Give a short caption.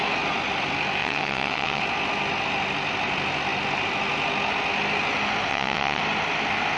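Massey Ferguson 265 tractor's three-cylinder Perkins diesel running steadily under load, driving a wheat thresher.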